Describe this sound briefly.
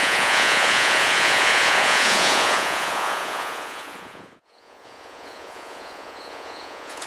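A new Amtrak Acela high-speed trainset (Avelia Liberty) rushing past at speed.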